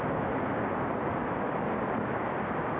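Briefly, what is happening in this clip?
Steady roar of road traffic.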